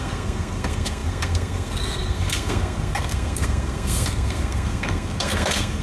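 Light clicks and knocks of the plastic housing of an opened-up HP Color LaserJet Pro MFP M181fw being handled, with one louder knock about five and a half seconds in as the scanner unit is gripped and lifted. A steady low hum runs underneath.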